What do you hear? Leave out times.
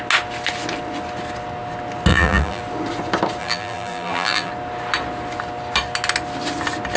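Socket ratchet and wrench working the sprocket bolts on a moped rear hub: scattered metal clicks and clinks, short runs of ratchet ticking, and a few sharper knocks of tool on metal.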